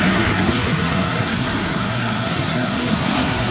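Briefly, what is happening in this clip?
A motor vehicle's engine running steadily with a low hum and road hiss.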